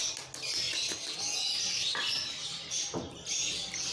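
A metal spoon tapping an egg to crack its shell: a quick run of light clicks, about five a second, for the first second or so, then a couple of louder knocks as the shell breaks. Birds chirp in the background.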